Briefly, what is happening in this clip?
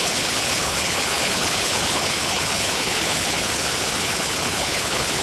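Rocky mountain creek rushing over cascades below a waterfall: a steady, loud wash of falling water.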